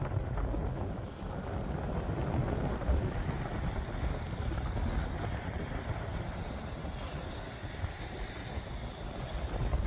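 Wind buffeting the microphone in a steady low rumble, over small waves breaking and washing up in the shallows.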